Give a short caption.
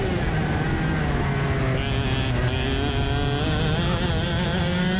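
Racing kart's two-stroke engine, heard onboard.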